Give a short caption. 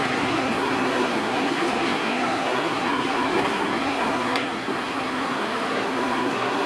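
Metal lathe running steadily.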